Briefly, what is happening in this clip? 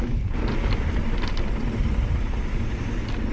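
Wind buffeting the microphone and tyre rumble from a Rurok Cordillera mountain bike rolling along a concrete and dirt path, with scattered clicks.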